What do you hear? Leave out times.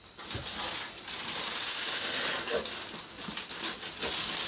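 Large cardboard PC-case box being handled: the cardboard rustles and scrapes as it is shifted on the table and reached into. The scraping comes in several hissy bouts, with a few light knocks between them.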